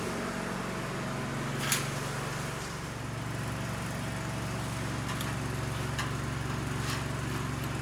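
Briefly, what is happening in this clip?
The engine of an engine-driven welder-generator running steadily, with a few sharp metallic clicks and knocks.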